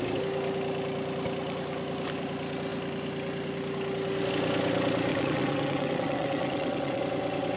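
Volvo EC20 mini excavator's diesel engine idling steadily, getting a little louder about three and a half seconds in.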